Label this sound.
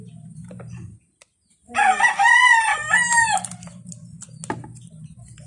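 rooster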